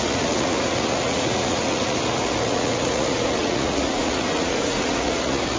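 Steady rushing roar of a glassblowing shop's gas-fired glory hole burner and blower, with a constant low hum underneath.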